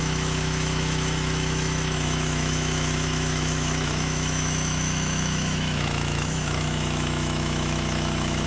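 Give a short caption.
Briggs & Stratton 6.5 HP petrol engine on an 18-ton hydraulic log splitter running steadily, driving the hydraulic pump while logs are split. Its note shifts briefly a few times.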